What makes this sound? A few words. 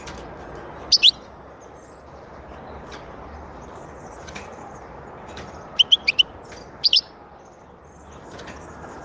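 goldfinch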